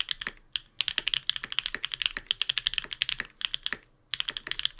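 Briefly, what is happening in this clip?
Continuous typing on an SPV1 custom mechanical keyboard with lubed and filmed BSUN X linear switches in a polycarbonate plate, GMK keycaps, and the case force-broken with tape to damp hollowness. Quick keystrokes run in a dense stream with a few short pauses.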